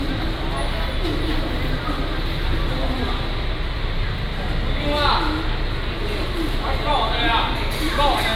Sec., Zhongzheng Rd., Changhua City - Walking in the square
Walking in the square in front of the station, Traffic sound, fountain